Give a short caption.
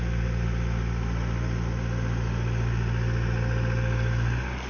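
Small crawler excavator's diesel engine running steadily.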